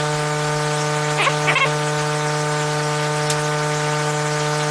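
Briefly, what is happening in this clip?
Steady electrical buzzing hum with a stack of evenly spaced overtones, the kind of hum a faulty microphone setup puts on a recording.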